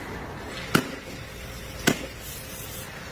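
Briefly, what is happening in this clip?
Chopping blows of a wooden-handled chopper into a large slab of raw red meat on a wet concrete floor.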